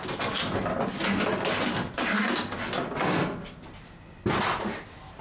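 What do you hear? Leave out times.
Wiring and parts being handled and pulled on a car, a run of irregular rustles, clatters and knocks.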